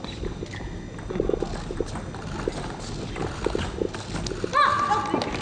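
Table tennis play: scattered light clicks of the celluloid-type ball on bats and table, with a short high squeak that rises then holds about five seconds in.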